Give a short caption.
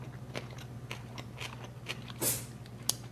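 Close-miked eating of lo mein noodles: a slurp.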